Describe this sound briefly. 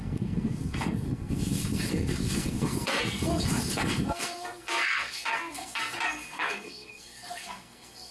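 Metal tools and parts of a stationary exercise bike clinking and knocking as they are picked up and fitted, a scattered series of short clatters.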